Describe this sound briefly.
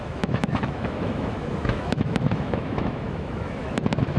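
Aerial fireworks bursting: a dozen or so sharp bangs and crackles in two quick clusters, over a steady rushing noise from the waterfall.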